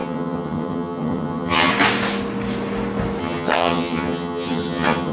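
Flush cutters snipping the wire leads of a freshly soldered diode on a small circuit board: sharp snaps about three and a half seconds in and again near the end. A light clatter about one and a half seconds in as the soldering iron is set in its stand, over a faint steady hum.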